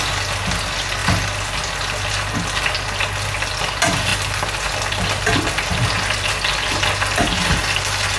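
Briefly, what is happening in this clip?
Cubes of beef brisket sizzling steadily as they brown in oil in a frying pan, with metal tongs clicking against the pan as the pieces are turned one by one.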